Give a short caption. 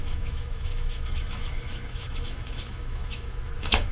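Topps Series 1 baseball cards being flipped through by hand, one behind another: faint, scattered flicks and rubs of card edges.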